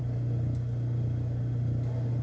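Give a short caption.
Electric horizontal slow (masticating) juicer running, its motor giving a steady low hum while produce is pressed down its feed chute.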